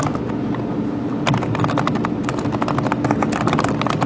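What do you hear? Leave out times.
Fast typing on a computer keyboard: rapid key clicks in long runs with a few short pauses, over a steady low hum.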